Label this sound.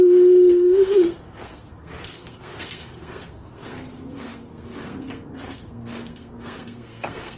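dustpan and brush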